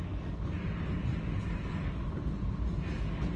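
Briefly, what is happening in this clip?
2008 Kawasaki R160B subway car with Siemens propulsion running at speed on elevated track, heard from inside the car.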